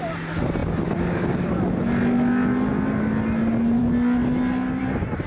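Honda Integra Type R's 1.8-litre VTEC four-cylinder engine pulling hard as the car passes and drives away; the engine note holds steady, then climbs slowly in pitch from about one and a half seconds in until near the end, with wind noise on the microphone.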